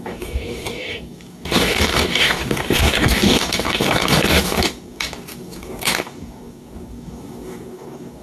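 Plastic fish bags and packing crinkling and rustling as they are handled. It is a dense crackle for about three seconds starting around two seconds in, followed by a couple of short rustles.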